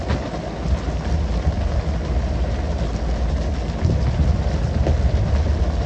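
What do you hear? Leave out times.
Fishing boat's engine rumbling under a steady rush of water spray and sea splash, with a few faint knocks on deck.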